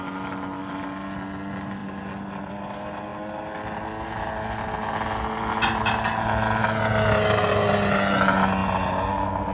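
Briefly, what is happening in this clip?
Radio-controlled aerobatic model airplane's engine and propeller running steadily as it flies.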